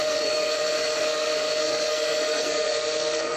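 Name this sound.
lathe spindle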